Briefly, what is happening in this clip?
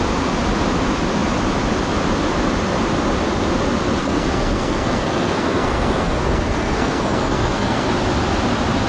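A steady rush of river water spilling over a concrete weir.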